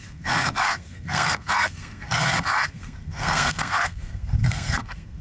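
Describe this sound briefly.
A large kitchen knife slicing a red onion into rings on a wooden cutting board.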